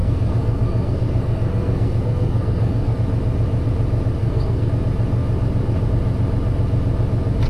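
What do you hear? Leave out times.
Truck engine idling steadily, a low even rumble heard from inside the cab, with a few faint clicks.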